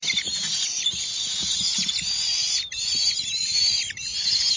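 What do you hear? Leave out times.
Common kestrel nestlings giving shrill, overlapping begging calls at feeding time in the nest.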